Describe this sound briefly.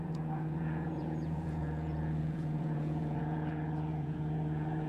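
Single-engine high-wing light aircraft flying overhead, its piston engine and propeller giving a steady drone with an even engine note.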